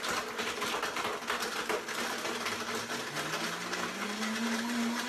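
Vitamix blender crushing ice in almond milk: ice chunks clatter against the jar over the running motor. About three seconds in the clatter thins and the motor's pitch rises, then holds steady.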